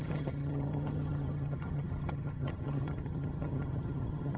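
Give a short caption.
Harley-Davidson Fat Boy's air-cooled V-twin engine running steadily under way.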